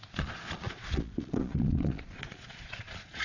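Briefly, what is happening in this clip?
Leather lace-up boots being pulled on and laced: irregular rustling, scraping and clicking of leather and laces.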